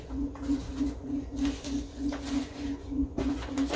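A low hum pulsing evenly about three times a second, with a few faint knocks and rustles of things being handled, the clearest near the end.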